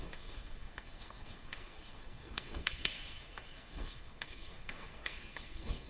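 Chalk writing on a blackboard: faint scratching with many short light taps as words are written.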